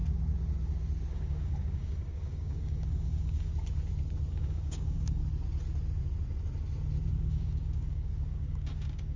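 Ford F-150 pickup's engine and exhaust running as the truck drives slowly off-road through brush: a loud, steady low rumble that swells slightly twice.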